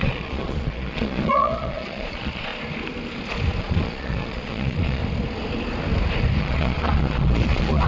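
Mountain bike rolling along a dry dirt trail covered in dead leaves, with wind buffeting the action-camera microphone and scattered knocks from the bike over bumps. A short high squeak comes about one and a half seconds in.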